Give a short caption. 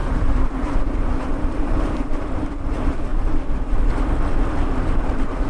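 Wind rumbling over an action camera's microphone while riding an Eahora AM100 electric mountain bike, with one steady hum from the bike underneath.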